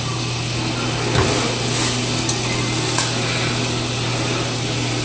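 Steady hiss of pots cooking on the stovetop over a steady low hum, with a few light clicks about one and a half and three seconds in.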